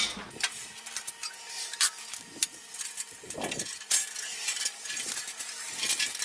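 Steel bandsaw blade being taken off the saw by hand: a string of light metallic clicks, clinks and rattles.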